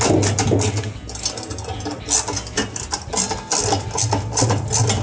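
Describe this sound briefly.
Socket ratchet clicking in quick runs as it turns out the 13 mm bolts holding a Maytag washer's drive motor.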